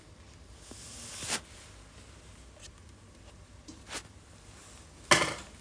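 Low steady room hum with a few handling knocks and clicks: a short swish ending in a click about a second in, a light click about three and a half seconds in, and a loud sharp knock near the end.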